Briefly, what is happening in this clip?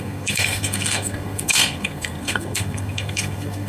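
Irregular light clicks and rattles of a hard-plastic Generation 2 Optimus Prime Transformers figure being handled, its jointed arms and parts moved.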